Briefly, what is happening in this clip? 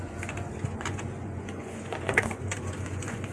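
Kittens playing with a dangling headband toy on a carpeted scratching post: soft scattered taps and rustles, with a few sharper knocks spread through.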